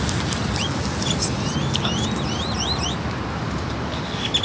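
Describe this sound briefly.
Small birds chirping.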